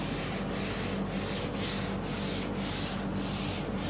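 Chalkboard eraser being rubbed back and forth across a chalkboard, wiping off chalk drawings, in even strokes about two a second.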